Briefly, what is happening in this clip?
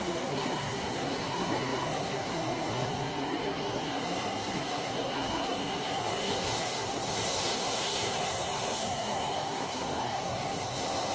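JR West 700 Series Rail Star Shinkansen pulling out of the station and accelerating past at close range. Its running noise is loud and steady, with a whine that rises slowly in pitch as it gathers speed.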